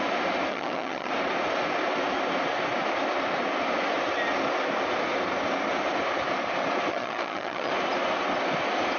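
Ammann AP240 pneumatic-tyred roller's diesel engine running steadily as the roller drives across fresh asphalt.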